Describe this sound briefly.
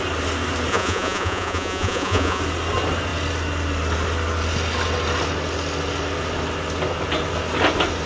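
Caterpillar 320C excavator's diesel engine running steadily under load while the boom and bucket work.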